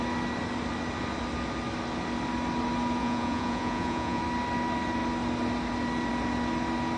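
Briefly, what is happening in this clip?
Robot vacuum cleaner running: a steady whir of its suction fan and brush motors, with a steady low hum under it.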